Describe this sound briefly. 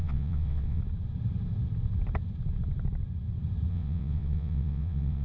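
A car's engine and tyre road noise as a steady low rumble, heard from inside the cabin while driving along a paved highway.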